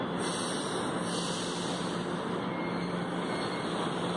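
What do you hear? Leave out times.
A São Paulo Metro K-fleet train standing at the platform, running with a steady hum.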